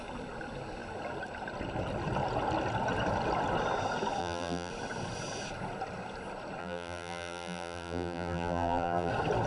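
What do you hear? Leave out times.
Scuba diver breathing through a regulator underwater.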